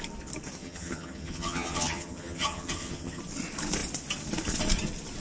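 Mountain bike being pushed up a stony trail: irregular footsteps and scattered clicks and knocks from the bike over the stones.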